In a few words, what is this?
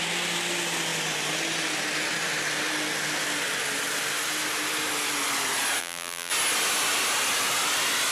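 pulling tractor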